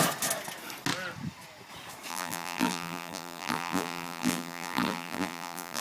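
A basketball bouncing on a concrete court and striking the hoop during dunks: a string of sharp, irregularly spaced thuds, about seven in all.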